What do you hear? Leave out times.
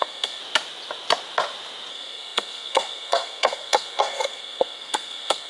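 Bamboo being chopped with a blade.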